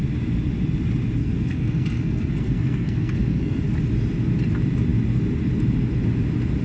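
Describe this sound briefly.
Steady low rumble of a jet airliner's engines and rushing air, heard inside the passenger cabin as the plane descends to land.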